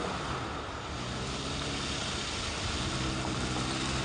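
Cars and a pickup truck driving slowly through floodwater on a street: engines running under the swish of water churned up by the wheels. The engine hum grows stronger about three seconds in.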